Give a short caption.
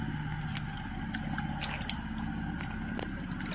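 Water sloshing and splashing as a cast net is hauled in by hand through shallow muddy pond water.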